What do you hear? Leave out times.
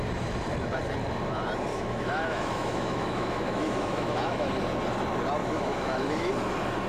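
Airport apron ambience.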